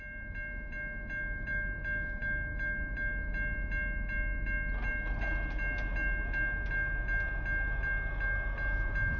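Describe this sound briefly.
An approaching locomotive's air horn sounds two long blasts for the crossing, over the steady, rapidly repeating ring of the crossing's warning bell and a low rumble from the train.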